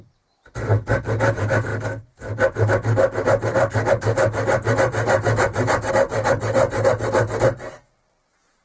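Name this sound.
hand saw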